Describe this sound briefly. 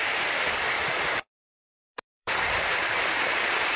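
Storm runoff rushing down a rocky desert arroyo, a steady loud roar of water close to the microphone.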